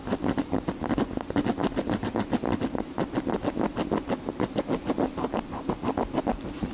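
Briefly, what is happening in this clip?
Bamboo ear pick scraping against a wired earbud.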